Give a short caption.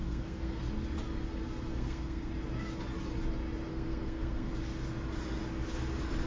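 Hess Lightram 19 DC trolleybus driving along a city street, heard from the driver's cab: a steady electric hum over tyre and road rumble.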